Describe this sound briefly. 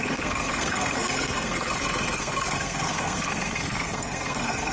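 Crawler-mounted water-well drilling rig running steadily as it bores a deep well: its engine and hydraulics run while air blows dust and cuttings out of the borehole.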